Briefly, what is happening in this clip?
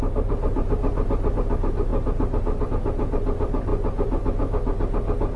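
Clicks and knocks.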